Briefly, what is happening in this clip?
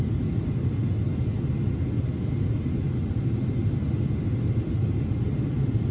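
Cabin noise inside a Boeing 777-300ER descending on approach: a steady low rumble of its GE90-115B turbofan engines and the airflow past the fuselage, with a faint steady high whine.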